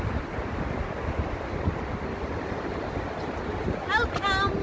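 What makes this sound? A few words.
wind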